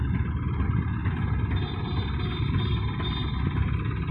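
Mahindra Supro minitruck's engine idling steadily.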